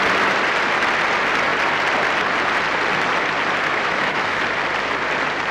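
Large arena audience applauding steadily, easing off slightly toward the end.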